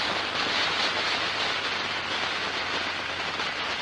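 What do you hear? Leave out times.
Steady rushing wind and road noise from a vehicle travelling along the road, with a faint low engine hum underneath.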